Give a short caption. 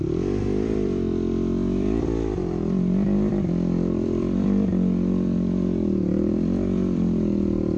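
Dirt bike engine running under constant throttle changes.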